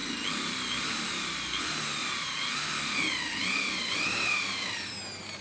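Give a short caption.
Electric power tool cutting plywood in passes, its whine wavering up and down as the load changes.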